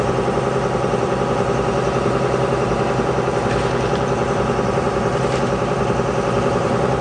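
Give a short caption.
Shrimp boat's engine running steadily, a constant hum with several held tones.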